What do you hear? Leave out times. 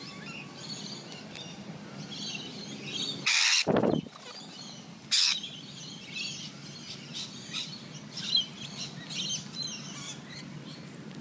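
Birds chirping over and over in short high notes.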